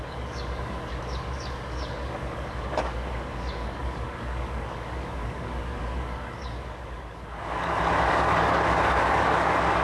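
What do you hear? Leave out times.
Outdoor street ambience.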